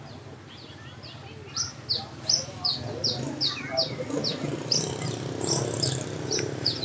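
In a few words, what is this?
bird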